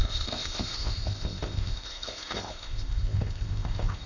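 Wind buffeting the microphone and water slapping against a small boat's hull, with scattered light clicks from a spinning reel being worked while a hooked fish pulls.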